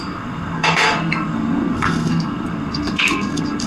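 A spoon clinking against a stainless steel plate four times, the loudest about a second in, as curd is spooned onto kachoris, over a low steady hum.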